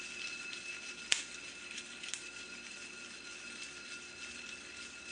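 A skillet of toasted dry spices, cinnamon sticks and bay leaves, being shaken on the stove, with light clicks from the pan and spices, the sharpest about a second in and another a second later, over a steady hum.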